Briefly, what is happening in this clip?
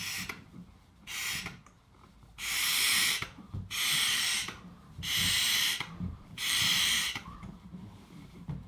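Breaths of someone blowing up a 24-inch balloon by mouth.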